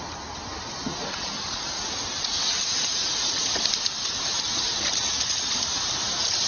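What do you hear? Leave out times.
Sausages sizzling on a gas grill.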